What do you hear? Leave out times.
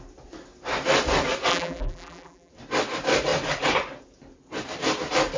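A knife sawing through a crusty loaf of bread on a cutting board, in three runs of quick back-and-forth strokes.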